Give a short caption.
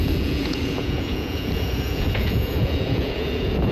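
Narrow-gauge passenger train running, heard from aboard.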